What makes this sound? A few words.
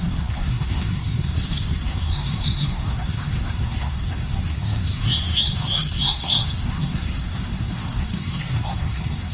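stream and bird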